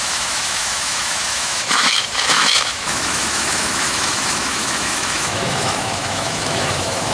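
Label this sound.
frying food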